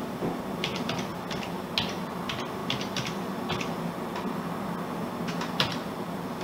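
Keys tapped one by one on a Toshiba laptop keyboard, a dozen or so faint, unevenly spaced keystrokes.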